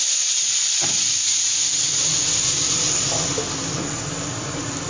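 Kitchen sink faucet running steadily, water hissing into the sink basin; a single knock about a second in.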